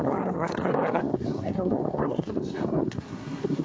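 Wind buffeting a phone's microphone as it is carried along, a dense rushing noise that eases a little near the end, with indistinct voices under it.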